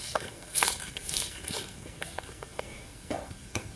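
Spray bottle of water misting a sheet of watercolour paper: several quick hissing spritzes in the first two seconds, then a few light clicks near the end.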